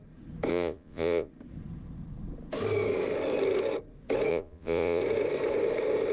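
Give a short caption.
Trailer-mounted 3,500 lb electric winch reeling in its cable under load to drag a log. It is switched on and off in several short bursts.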